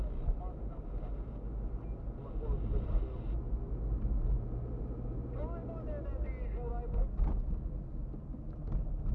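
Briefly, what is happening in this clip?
Car's engine and road noise heard from inside the cabin while driving: a steady low rumble with a droning engine note that shifts in pitch a few times as the car changes speed.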